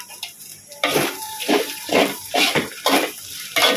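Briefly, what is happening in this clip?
Slotted metal spatula scraping and clanking against a metal wok while stir-frying kuey teow noodles and bean sprouts, over a faint frying sizzle.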